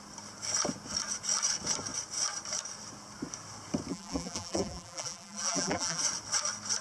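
Recoil starter of a Briggs & Stratton Intek 6.75 OHV engine being worked by hand, its new starter rope pulled out and let rewind over and over to take the slack out. The rope runs out and back in irregular strokes about once a second, with clicks as the recoil pulley spins.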